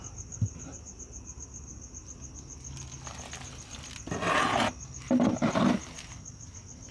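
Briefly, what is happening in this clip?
Crickets chirring steadily, with a few sharp knocks and rubbing from a plastic bin lid being handled and lifted.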